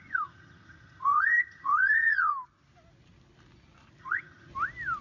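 Common hill myna giving a two-note wolf whistle three times, each a quick rising note followed by a rising-then-falling note. The middle whistle is the longest and loudest.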